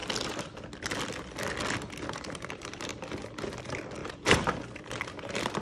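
Thin plastic bag of plastic Easter eggs crinkling and rustling as it is pulled and torn open by hand, with many small clicks of plastic. There is one sharp snap about four and a half seconds in, the loudest sound.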